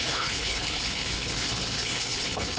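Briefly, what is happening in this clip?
Chopped chicken livers and gizzards sizzling as they fry in butter in a nonstick pan. A spatula stirs them.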